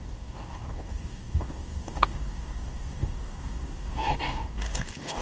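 Short, tense gasps and breaths from a person, over a steady low rumble, with a couple of small clicks about one and a half seconds in.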